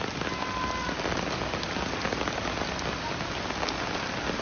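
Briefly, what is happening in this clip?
Steady rain pouring down onto a flooded street and pavement, an even, unbroken hiss of rain.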